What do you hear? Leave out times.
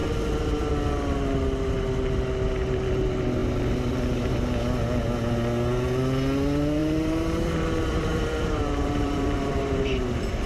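Go-kart engine heard from on board, running hard with its pitch climbing as it accelerates and falling as it slows for corners, over and over through the lap.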